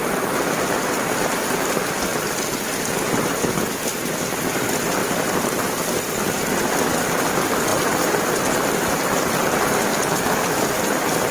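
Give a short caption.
Heavy rain pouring steadily onto paved lanes, wet ground and an umbrella held overhead.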